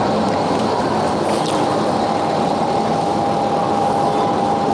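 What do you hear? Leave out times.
Steady background hum of the room.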